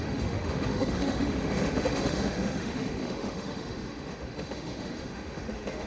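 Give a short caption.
Freight train cars rolling past close by: a steady rumble of steel wheels on rail.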